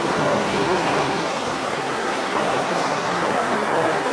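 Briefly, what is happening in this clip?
Ocean surf.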